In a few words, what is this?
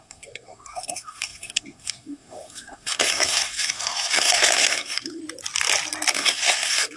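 chewing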